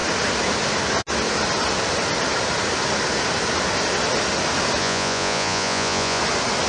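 Floodwater rushing fast down a narrow stream channel in spate, a steady, even wash of churning water. The sound cuts out for an instant about a second in.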